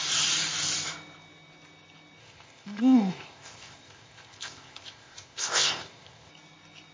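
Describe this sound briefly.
A person slurping noodles off chopsticks.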